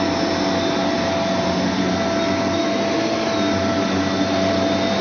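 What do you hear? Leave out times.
Shark Navigator upright vacuum cleaner running steadily as its floor head is pushed over thick carpet, a continuous airflow rush with a steady motor whine on top, the loudness rising and falling slightly.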